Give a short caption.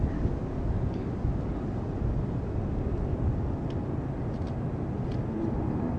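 Steady outdoor background rumble dominated by wind on the microphone.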